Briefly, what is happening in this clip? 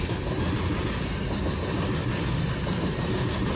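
Freight train cars rolling past, their wheels making a steady clickety-clack on the rails.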